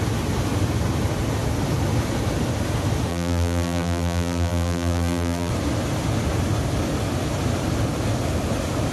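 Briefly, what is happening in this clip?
Waterfall pouring onto rocks into a foaming plunge pool.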